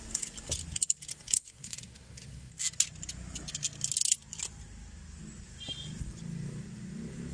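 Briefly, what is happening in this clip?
Electrical tape being pulled off the roll and wrapped around car wiring.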